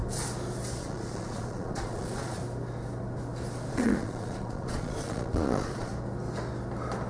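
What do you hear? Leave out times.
Scattered, irregular wooden knocks and clunks of a crutch and broom being handled and set down on a hardwood floor while someone hops on one leg and sweeps, over a steady low hum.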